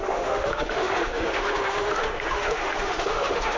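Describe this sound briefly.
River water heard underwater through a hydrophone: a steady, dense rushing and bubbling of flowing water, with a constant low hum beneath.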